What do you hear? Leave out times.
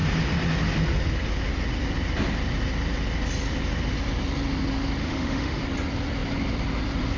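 Kobelco SK210 hydraulic excavators working: diesel engines running under load and hydraulics driving the booms and buckets as they dig wet soil, the engine note swelling and easing as the load changes, with a couple of sharp knocks.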